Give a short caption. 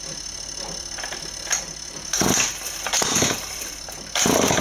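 Small two-stroke engine, fed hydrogen (HHO) gas instead of petrol, pull-started over and over.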